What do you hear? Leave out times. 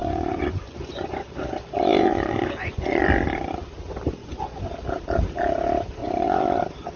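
An agitated koala growling at being handled.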